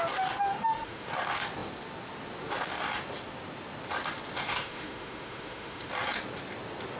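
Kitchen knife chopping vegetables on a plastic cutting board: five short runs of quick taps with pauses between them.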